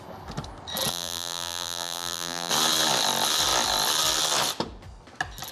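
Ryobi cordless ratchet running bolts down into a VANOS unit housing: a steady whir for about three and a half seconds, a short stop, then the ratchet starting again near the end.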